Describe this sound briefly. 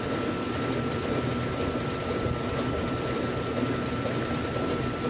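Electrolux top-loading washing machine running with a load of bed sheets in water: water swishing round the tub over a steady motor hum and a thin high whine.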